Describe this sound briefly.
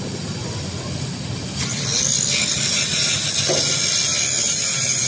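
Metal fabrication noise from tools working sheet steel for a large tank, steady and rasping.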